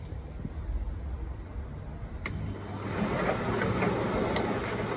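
Hoover Dynamic Next condenser tumble dryer's control panel beeping as the Start/Pause button is pressed with the child lock off: a short beep at the start and a longer one about two and a half seconds in. Right after the second beep the dryer starts, and a low hum and a steady running noise come in and get louder.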